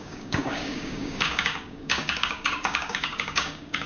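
Typing on a computer keyboard: quick runs of key clicks, several short bursts with brief pauses between them.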